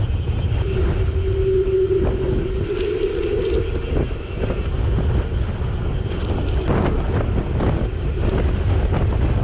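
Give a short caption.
Wind rushing over a handlebar-mounted camera's microphone on a bicycle descent.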